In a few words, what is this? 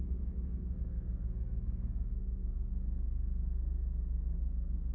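drone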